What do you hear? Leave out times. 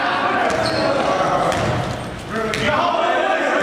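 Game sound of a basketball being dribbled and bounced on a gym floor, with players' voices calling out, echoing in a large hall.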